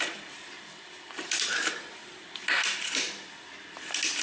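Click-type torque wrench, set to 20 newton metres, tightening an automatic transmission drain plug: three short clusters of sharp metallic clicks a little over a second apart. The wrench's click signals that the plug has reached its set torque.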